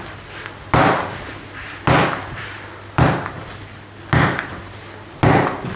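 Bread dough being lifted and slapped down onto a wooden workbench in slap-and-fold hand mixing: six sharp smacks, about one a second, each dying away quickly. The dough is nearly fully mixed, strong enough now to pop off the hand with each slap.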